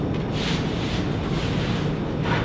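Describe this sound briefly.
A large black sheet being handled and hauled up a wall.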